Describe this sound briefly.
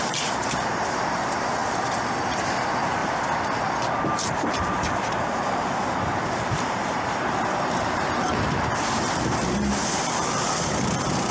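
Steady outdoor city noise, like traffic heard from a rooftop.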